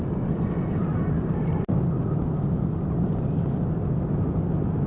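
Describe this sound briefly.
Steady engine and airflow noise inside the cabin of an Airbus A350-900 in flight, a constant low roar.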